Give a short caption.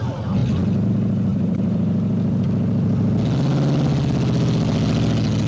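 Off-road Jeep CJ engine running throughout, with crowd voices.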